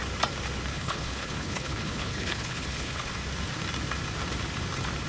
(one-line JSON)
{"title": "Oxnard Beach - Sand running through dredging tube", "date": "2019-03-01 08:00:00", "description": "Dredging ship HR Morris was stationed outside of Oxnard and the outlet pipe was run across the beach. This is the sound of sand and rocks running through the tube.", "latitude": "34.16", "longitude": "-119.23", "altitude": "2", "timezone": "America/Los_Angeles"}